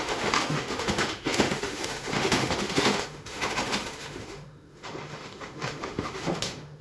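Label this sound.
plastic bag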